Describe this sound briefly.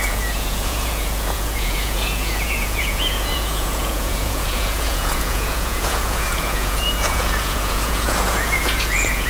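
Small birds chirping and twittering on and off in the background, over a steady outdoor ambience with a constant low rumble.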